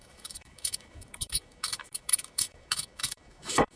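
Metal Y-peeler scraping a raw potato in a quick series of short, light strokes, taking off only the blemished bits of skin. Near the end a chef's knife cuts through the potato onto a wooden cutting board with one louder stroke.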